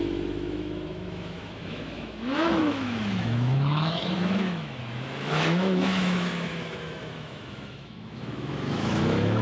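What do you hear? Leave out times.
Several V8 sports cars, among them a Mercedes-AMG C63 coupé and Chevrolet Corvette C7s, revving and accelerating away one after another. The engines come in loud bursts whose pitch rises and falls.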